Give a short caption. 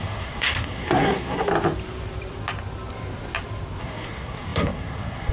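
Slow footsteps on a wooden floor: soft low thuds spaced well apart.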